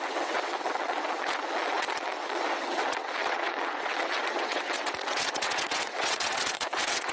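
Hurricane wind and heavy surf as a loud, steady rush, with gusts buffeting the microphone in rapid crackling hits that grow denser about halfway through.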